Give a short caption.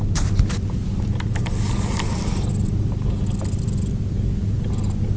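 Baitcasting reel on a cast.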